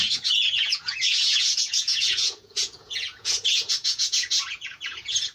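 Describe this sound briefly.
A flock of budgerigars and cockatiels chattering and calling together.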